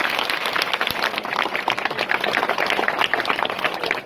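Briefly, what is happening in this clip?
A crowd of schoolchildren applauding, many hands clapping together.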